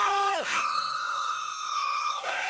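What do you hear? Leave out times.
A rapid series of people, mostly men, screaming very loudly into a handheld microphone one after another.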